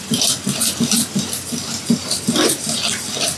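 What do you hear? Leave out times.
A wire whisk beating batter in a ceramic mixing bowl.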